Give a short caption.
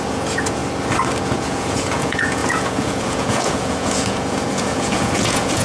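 Small Italian greyhounds playing on a bed: faint scuffling and pattering of paws on the bedspread.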